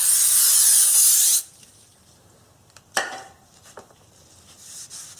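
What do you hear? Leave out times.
Brake-cleaner aerosol sprayed onto a new brake rotor and hub assembly, with a shop rag rubbing over the rotor surface.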